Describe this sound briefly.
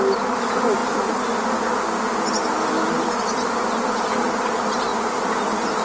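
A honeybee swarm issuing from its hive: the steady hum of a mass of bees in flight, with single bees buzzing close past now and then. One sharp click late on.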